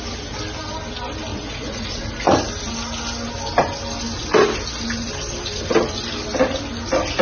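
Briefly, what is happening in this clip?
Kitchen faucet running into the sink while a plate is rinsed by hand.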